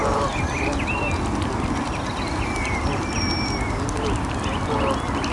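Small birds chirping and twittering throughout over a steady low rumble, with a Canada goose honking briefly near the start and again near the end.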